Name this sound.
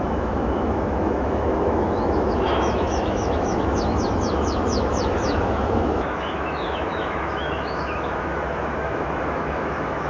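jet airliner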